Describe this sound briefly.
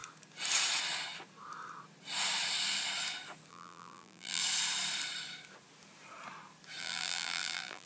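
Repeated puffs of breath blown through a plastic drinking straw onto wet acrylic paint.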